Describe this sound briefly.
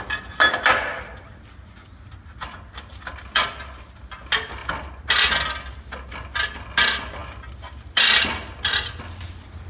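Irregular metallic knocks, clicks and short scrapes as the steel tube of a heavy-duty upper shackle mount is worked into a freshly cut 2-inch hole in a truck's steel frame rail, a snug fit. A faint low hum runs underneath.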